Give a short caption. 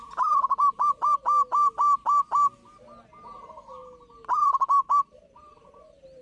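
Zebra dove (perkutut) cooing.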